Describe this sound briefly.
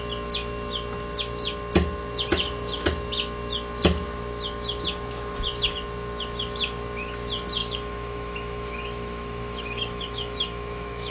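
Barred Rock chicks, 17 days old, peeping in many short high chirps over a steady electrical hum.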